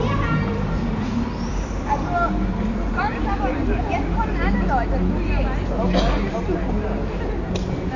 berlin, mengerzeile: bolzplatz
football world championship 2010, kids playing football in a sandlot
the city, the country & me: july 3, 2010